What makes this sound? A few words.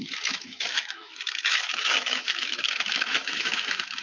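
plastic bag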